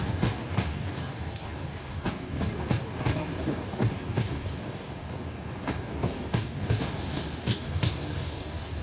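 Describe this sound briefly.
Passenger train coaches rolling past as the train pulls out, with a steady rumble of wheels on rails and a regular clickety-clack as the wheels cross rail joints.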